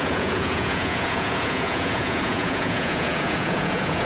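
High-pressure water jets of a Belanger Kondor KL1 touchless car wash spraying the car's sides and underbody, heard from inside the car: a steady, unbroken hiss of water hitting the body and windows.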